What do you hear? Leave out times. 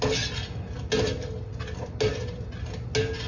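A long-handled metal spoon stirring soy milk in a stainless steel stockpot as it comes up to the boil.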